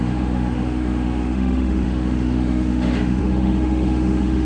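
Compact diesel tractor engine running at a steady speed while driving. Right at the end its note starts to fall.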